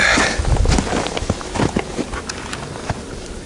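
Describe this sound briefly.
Camera handling noise and footsteps crunching in snow: irregular clicks, knocks and rustles.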